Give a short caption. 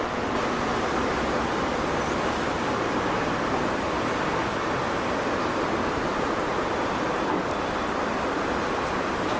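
A steady, loud hiss of rushing air that holds level throughout, with no pitch and no breaks.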